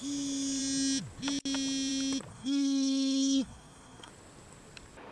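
Buddy-Watcher underwater signalling device sounding its buddy-call alert, heard underwater: three buzzes of about a second each, each dropping in pitch as it cuts off. This is the call set off by pressing the large call button.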